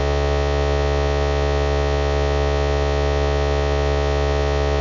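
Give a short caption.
Steady electrical hum made of several constant tones.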